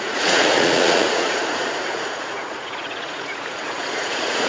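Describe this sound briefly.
Ocean surf breaking onto a sandy beach.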